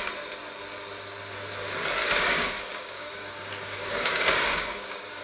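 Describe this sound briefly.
Electric hand mixer running steadily, its beaters working a crumbly dough in a stainless steel bowl.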